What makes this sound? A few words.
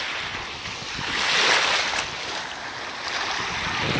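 waves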